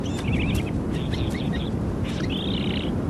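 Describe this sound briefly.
Small birds chirping in short, repeated phrases, over a low, steady background rumble.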